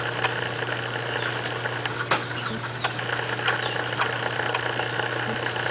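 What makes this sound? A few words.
hum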